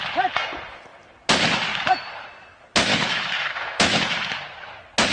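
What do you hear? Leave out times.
About a dozen gunshots from a kneeling shooter at a barricade.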